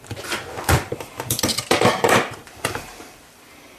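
Sharp metallic clicks and clatter of hand tools and metal parts on a workbench: snap-ring pliers working a retainer off a tractor clutch-shaft bearing assembly, then being set down. The clicks bunch together between about a half and three seconds in.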